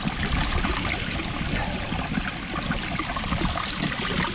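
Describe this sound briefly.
Small mountain spring trickling steadily out of the rock and down a narrow stony channel.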